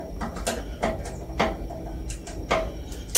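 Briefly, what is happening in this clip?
Light, irregular metallic clicks and taps of a hand tool working on the connecting rod's big end inside the crankcase of an International Harvester Type M 3 hp engine.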